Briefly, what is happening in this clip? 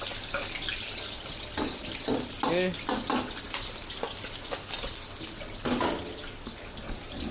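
Kitchen tap left running into a sink with a steady hiss, over the crackle of flat rice noodles coated in cornflour and egg frying in hot oil.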